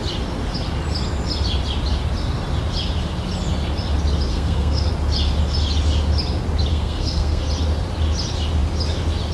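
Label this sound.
birds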